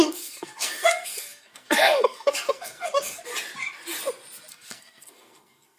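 Human laughter in broken bursts, loudest right at the start and again about two seconds in, dying away about five seconds in.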